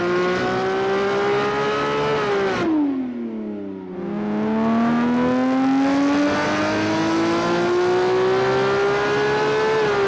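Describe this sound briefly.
Porsche 991.2 GT3's naturally aspirated flat-six, fitted with a JCR titanium exhaust, making three full-throttle dyno pulls.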